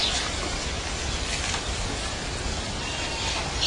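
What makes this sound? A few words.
birds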